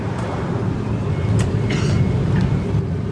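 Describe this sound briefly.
Car engine with a straight-pipe exhaust idling.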